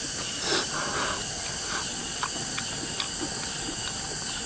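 Steady high-pitched chorus of insects, crickets or similar. About a second in there is a short breathy sound, and after it a few faint clicks.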